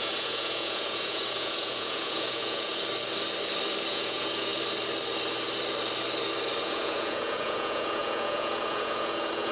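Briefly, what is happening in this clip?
CNC-converted 9x20 benchtop metal lathe running, its spindle turning aluminium tubing while a cutoff tool takes facing cuts. A steady machine whir whose higher tones switch on and off a few times as the cuts proceed.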